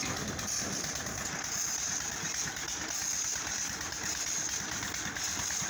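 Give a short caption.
Engine of a trailer-mounted concrete mixer running steadily at a building site's mixing station.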